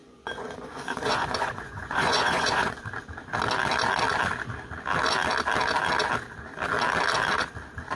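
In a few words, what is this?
whisk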